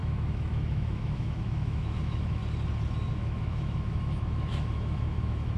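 Steady low engine rumble heard from inside a pickup truck's cab, with a single light click about four and a half seconds in.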